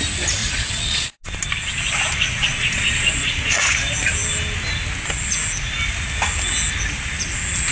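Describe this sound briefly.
Potato slices frying in a wok, a metal spatula clicking and scraping against the pan many times over the sizzle of the oil.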